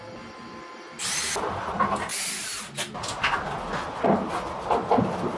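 Handling noise from a hand tool being moved about at a wooden wall: irregular clattering and knocks, the loudest about three and a half seconds in, with short bursts of hiss.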